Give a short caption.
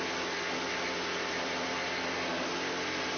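Power tool running under a shop-built table, a loud steady motor whine with hiss, while boards are fed past its cutter.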